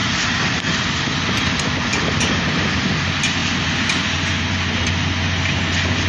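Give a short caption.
Strong sandstorm wind blowing hard on the microphone as a steady rushing noise.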